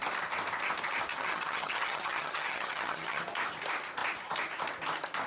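A roomful of people applauding, dense clapping that thins into fewer, separate claps near the end.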